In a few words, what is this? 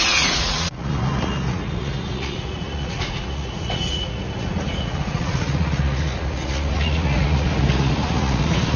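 cordless drill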